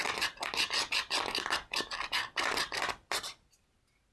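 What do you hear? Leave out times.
Rapid scratching on a plastic gift card, working at its scratch-off strip, in three long runs with short pauses.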